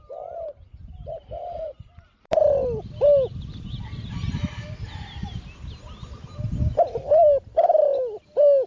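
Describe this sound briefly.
Spotted dove cooing.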